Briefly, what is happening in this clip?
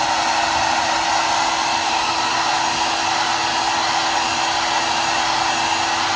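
A few short hisses from an aerosol lacquer can.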